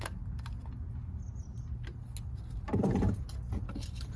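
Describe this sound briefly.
Scattered clicks and taps of a screwdriver and hands working a wire under the terminal screw of a cheap plastic lamp socket.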